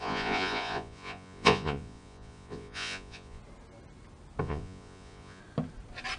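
A metal filling knife scraping and spreading sticky adhesive over a plywood board in short rubbing strokes, with a few sharp knocks, the loudest a little over a second in.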